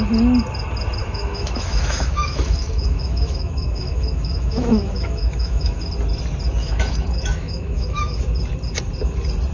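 Cricket chirping in a fast, even run of high pulses, over a steady low hum, with a few faint clicks.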